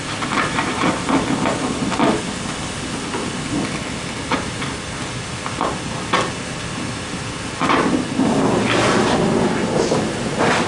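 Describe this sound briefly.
Gas welding torch flame hissing steadily.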